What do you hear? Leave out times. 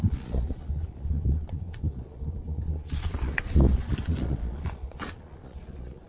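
Hand work on a car engine.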